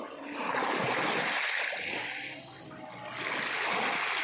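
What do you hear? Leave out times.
Small waves washing up over a pebble shore with foam, a rushing wash that surges and falls back.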